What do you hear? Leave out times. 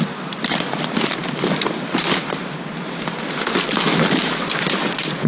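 Dry twigs and thorny brush scraping, crackling and snapping in irregular bursts as someone pushes through a dense thicket.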